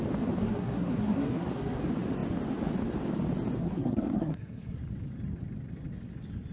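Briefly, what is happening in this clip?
Loud rushing noise of a pickup truck driving fast over desert sand, with wind buffeting the microphone.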